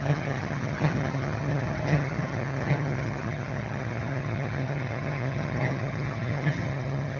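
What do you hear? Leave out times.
Heritage diesel multiple unit passing slowly: a steady rumble, with its wheels knocking over rail joints in pairs several times.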